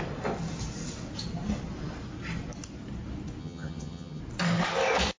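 A woman crying: ragged, breathy sobbing, with a louder sob near the end.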